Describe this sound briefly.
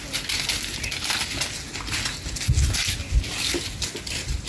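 Goats moving about on a concrete platform: scattered scuffing and rustling from hooves and leaves.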